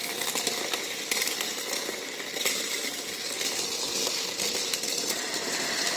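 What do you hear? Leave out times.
Motor of a plastic toy raceway playset running steadily as its turntables spin, with metal diecast cars clattering against each other and the track walls in many small clicks and knocks.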